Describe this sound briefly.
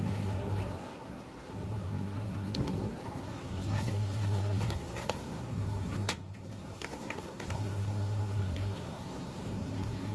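Carrot slices sizzling in hot oil in a nonstick wok, stirred with a spatula that scrapes and clicks against the pan now and then.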